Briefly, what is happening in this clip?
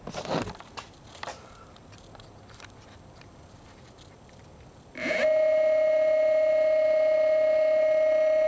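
Golden Motor BLT-650 brushless hub motor spinning with no load on 36 volts.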